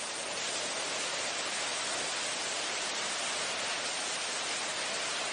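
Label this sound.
helicopter wind noise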